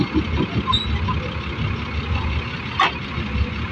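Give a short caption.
Doosan DX140W wheeled excavator's diesel engine running under load with a steady low rumble while it loads wet sand.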